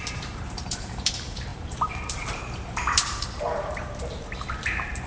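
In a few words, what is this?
dripping water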